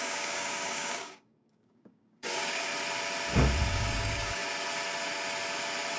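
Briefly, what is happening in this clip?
An electric hand blender's chopper attachment runs at a steady speed, chopping canned tomatoes, garlic and chili peppers into a chutney.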